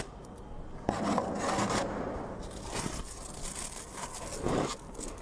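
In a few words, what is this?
frost scraping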